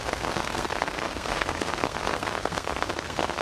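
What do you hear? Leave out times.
Steady heavy rain falling and pattering on nearby surfaces, an even hiss throughout.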